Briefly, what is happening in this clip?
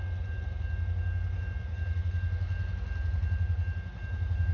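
TasRail 2050-class diesel locomotive 2054 at the head of a coal train, its engine rumbling low and growing steadily louder as it approaches.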